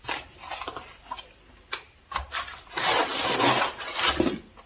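Rustling and scraping of packaging being handled as an LED ring light and its accessories are moved about in their cardboard box: a few short rustles at first, then denser, louder rustling from about three seconds in.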